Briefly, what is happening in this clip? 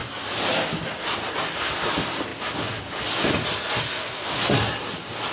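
A caver's boots and clothing scraping and scuffing against rock as he wriggles through a tight crawlway, in irregular scrapes over a steady hiss.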